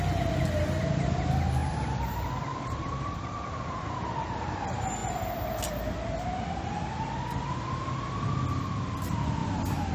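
Emergency vehicle siren on a slow wail, its pitch rising and falling about once every five seconds, over the low rumble of street traffic.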